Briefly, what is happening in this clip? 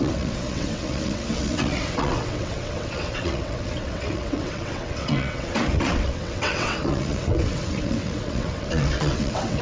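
Oil bubbling steadily in a wok as a batch of coated food deep-fries, broken by about a dozen sharp metal clanks of a ladle and pots in a busy kitchen.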